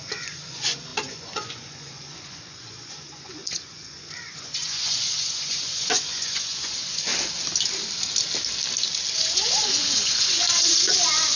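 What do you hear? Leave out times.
Pakora batter frying in hot oil in a karahi.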